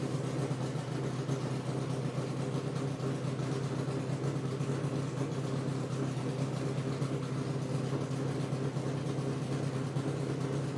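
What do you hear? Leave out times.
Chevrolet Monza IMSA race car's 5.7-litre Chevrolet V8, running through open tube headers, idling steadily.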